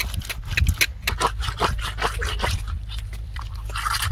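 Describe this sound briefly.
Rapid, repeated scraping and rubbing strokes over a steady low hum.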